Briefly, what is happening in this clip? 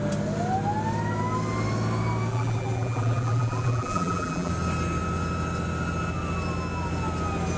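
Fire truck's siren wailing, heard from inside the cab.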